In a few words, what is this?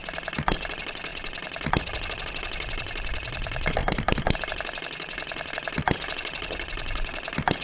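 model engine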